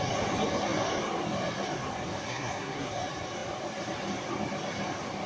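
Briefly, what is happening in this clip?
Two double-deck electric suburban trains, one a Sydney Trains Waratah (A set), passing beneath at once.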